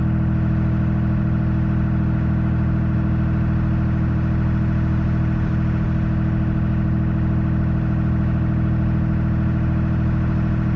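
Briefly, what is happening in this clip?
Small ferry boat's motor running steadily under way, a constant, unchanging engine drone.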